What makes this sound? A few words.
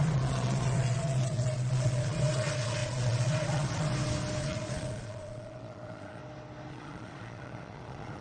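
train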